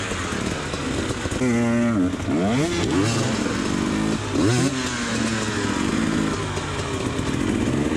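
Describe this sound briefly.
Several off-road dirt bike engines, at least one of them a two-stroke, revving hard in short bursts over and over, the pitch climbing and dropping back as the riders try to get their bikes over a large log.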